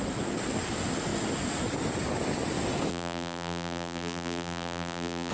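Steady wash of surf with wind buffeting the microphone, a dense low rushing noise with no bird calls. A thin high steady whine sits above it and stops about halfway through.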